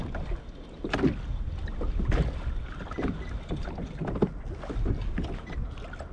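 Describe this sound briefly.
Kayak moving on the water: irregular small splashes and knocks against the hull, with wind rumbling on the microphone.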